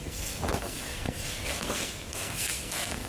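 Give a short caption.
Soft scuffing steps and rustling.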